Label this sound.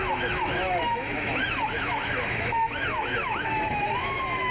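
siren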